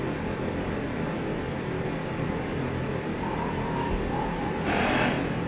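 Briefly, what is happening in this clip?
Steady low hum and hiss of room background noise.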